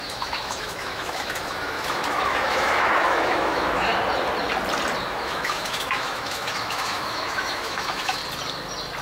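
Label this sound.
water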